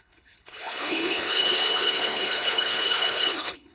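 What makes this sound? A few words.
rotary grinder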